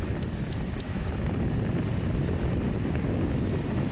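Beechcraft King Air 350i's twin Pratt & Whitney PT6A turboprop engines running, heard from a distance as a steady low rumble.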